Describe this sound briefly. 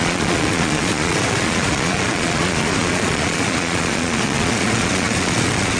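Steady hiss of water spraying in a car wash tunnel, from a hand-held pressure-wash wand and an overhead spray arch, with a low steady hum underneath.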